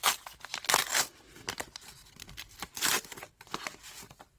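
Wrapper of an AFL TeamCoach trading-card pack being torn open and crinkled by hand, in several short bursts of tearing and rustling, the loudest about a second in and about three seconds in.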